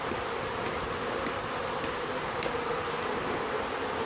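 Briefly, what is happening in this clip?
Swarm of honeybees buzzing in a steady hum in front of the hive entrance as young bees make orientation flights, with a few faint sharp ticks.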